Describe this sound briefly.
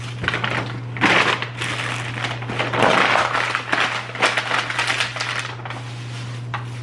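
Plastic takeout food packaging being handled and unpacked.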